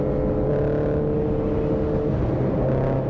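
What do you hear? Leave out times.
Superbike engine running at a steady cruise, its pitch holding nearly constant, with wind and road noise.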